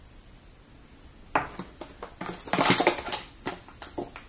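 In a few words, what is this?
paper bag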